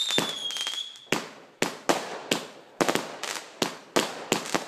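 Maximum Showtime multi-shot firework firing: a whistling shot slides slowly down in pitch for about the first second, then it cuts off and about ten sharp bangs follow, roughly two a second, each fading quickly.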